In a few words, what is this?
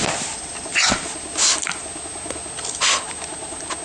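dog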